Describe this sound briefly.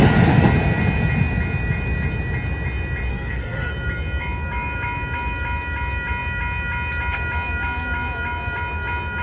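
VIA Rail P42DC diesel locomotive and its LRC passenger coaches passing a level crossing.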